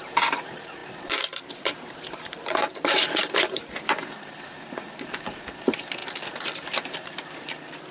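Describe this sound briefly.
Plastic drawer organizer trays, cables and chargers being handled and set down in a wooden drawer: an irregular clatter of small knocks and rattles of hard plastic and metal.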